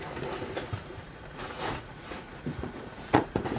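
Fabric rustling and light handling noises as a finished ascot tie is turned over in the hands, with a longer rustle about two seconds in and a sharp tap near the end.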